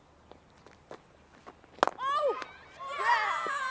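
A cricket bat strikes the ball once with a sharp crack about halfway through. A single shout follows, then several players shouting together, louder toward the end, as the ball is caught.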